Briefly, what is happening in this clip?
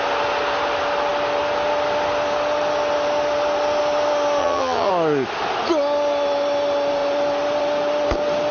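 Argentine football commentator's long, drawn-out goal cry, "¡Gooool!", held as three long unbroken notes. Each note ends in a falling pitch as his breath runs out, and he takes it up again at once.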